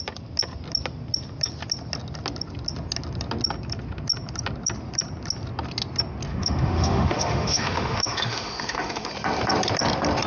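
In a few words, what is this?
oil can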